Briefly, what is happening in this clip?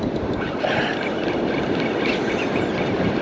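Steady rush of ocean surf breaking on a beach.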